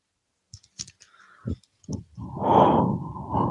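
A few soft clicks of handling, then a long heavy exhale blown right onto a wired earphone microphone, starting about two seconds in and lasting over a second.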